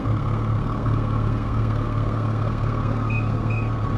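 Ski-Doo 800 E-TEC two-stroke snowmobile engine idling steadily, already warmed up.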